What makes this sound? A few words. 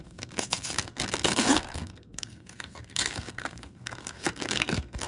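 card pack wrapper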